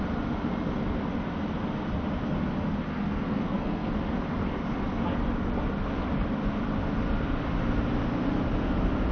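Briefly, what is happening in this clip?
Passenger car driving slowly, heard from beside its front wheel: the engine runs with its pitch shifting up and down.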